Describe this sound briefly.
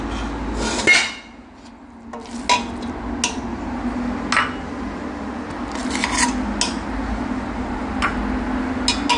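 Metal spoon stirring rice in a stainless steel pot, scraping and clinking irregularly against the pot's side, over a steady low hum.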